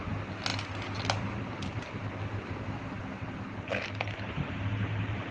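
A few light plastic clicks and knocks from handling a round plastic extension-cord reel, with a cluster of clicks about four seconds in, over a steady low hum and even hiss.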